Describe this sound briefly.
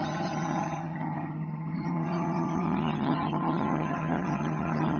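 Backpack brush cutter's small petrol engine running.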